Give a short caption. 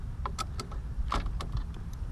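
Small ratchet with an 8 mm socket clicking irregularly as it breaks loose the bolts holding a GY6 150cc scooter's cooling fan.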